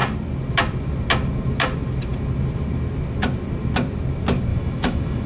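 Toothed GT2 drive belts of a CoreXY 3D printer being plucked by finger, each pluck a short sharp twang. There are four plucks in the first two seconds, then about five fainter ones spaced roughly half a second apart. The belts are plucked to compare their pitch and check that the two belts are evenly tensioned.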